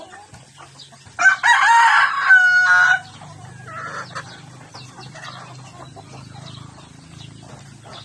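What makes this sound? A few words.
chicken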